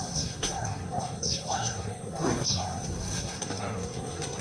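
Small birds chirping faintly, short high downward-slurred notes repeated about every half second, over a low background murmur.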